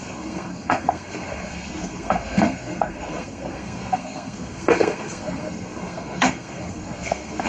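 Light, irregular clicks and taps of oil pastel sticks being handled, picked up and set down on the paper and table, with a faint rubbing between them.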